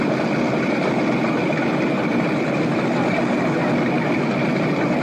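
Cigarette 38 offshore powerboat's engines idling with a steady, unbroken rumble.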